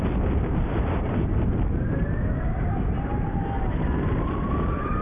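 An emergency vehicle siren wailing, its pitch rising slowly from about one and a half seconds in, over heavy wind noise on the microphone.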